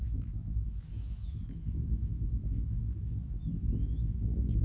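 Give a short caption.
Steady, gusty wind rumble on the microphone across an open field. About seven short, high whistles, each falling in pitch, are heard over it at irregular intervals.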